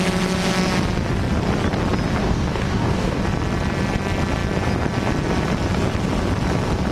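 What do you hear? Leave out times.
Loud, steady buzz of a DJI Phantom II quadcopter's electric motors and propellers, heard from the camera slung beneath it.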